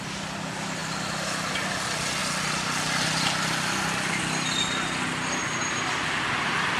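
Steady road-traffic noise with a low steady hum, growing slowly louder.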